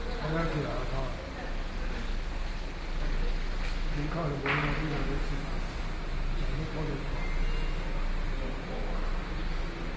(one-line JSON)
{"title": "Chihshang Station, Chihshang Township - In the station lobby", "date": "2014-09-07 13:39:00", "description": "In the station lobby", "latitude": "23.13", "longitude": "121.22", "altitude": "271", "timezone": "Asia/Taipei"}